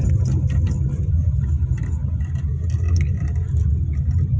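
Car cabin noise while driving: a steady low engine and road rumble, with small scattered clicks and rattles.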